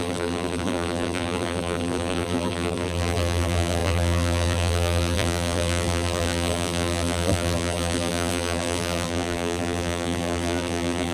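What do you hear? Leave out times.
Shallow rocky river rushing steadily over stones.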